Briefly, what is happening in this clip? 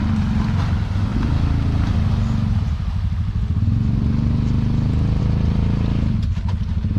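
Side-by-side UTV engine working hard up a muddy, rutted hill climb, its revs rising and falling several times as the driver feeds and eases the throttle.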